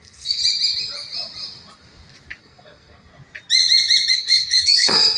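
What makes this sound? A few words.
bird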